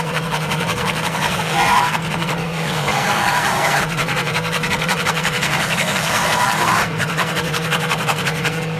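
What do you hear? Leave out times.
Scattered light taps and clicks of a tape measure, pen and steel square handled on a pallet board.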